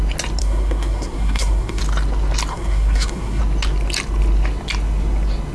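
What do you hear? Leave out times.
Close-miked chewing and biting of a toasted, meat-filled roti John bread roll: many short, wet, crackly mouth clicks.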